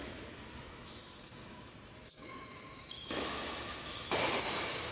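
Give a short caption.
Badminton rally: several sharp racket hits on the shuttlecock.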